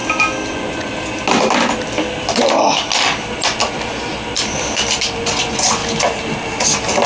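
Plastic action figures and toy props knocking and clattering on a wooden tabletop as they are moved by hand: an irregular string of clicks and knocks, several in quick succession.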